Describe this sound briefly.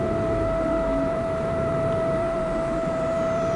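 Eerie soundtrack drone: one steady high tone held throughout.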